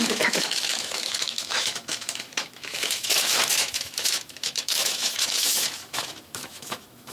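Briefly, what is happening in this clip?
A paper envelope torn open by hand and the folded letter inside pulled out and unfolded.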